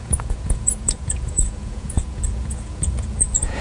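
Marker tip squeaking and ticking on a glass lightboard while a cloud outline and words are drawn: a string of short, high, faint squeaks that stop shortly before the end.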